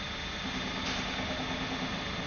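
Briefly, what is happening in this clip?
Diesel engine of a demolition machine running steadily, its low note shifting slightly a few times as the load changes.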